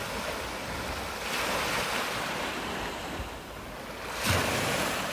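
Small waves breaking and washing up a sandy, pebbly shore: a steady rush of surf that swells twice, the second time rising sharply about four seconds in.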